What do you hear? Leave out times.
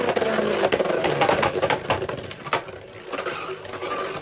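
Two Beyblade Burst tops, Super Hyperion and Union Achilles, spinning on a plastic stadium floor with a steady whirring hiss and many sharp clicks as they knock together and against the stadium.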